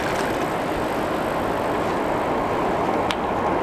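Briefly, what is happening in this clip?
Four-engine turboprop of a Lockheed Martin CC-130J Hercules on approach: a steady rumble of engines and propellers that slowly grows louder as the aircraft nears.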